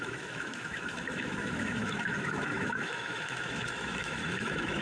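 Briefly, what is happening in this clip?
Underwater bubbling and rushing water, steady and dense, with a few brief hissing surges of bubbles.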